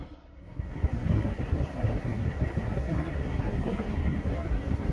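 Small fishing boat's inboard engine running steadily at idle, a low rumble that rises back after a short dip about half a second in.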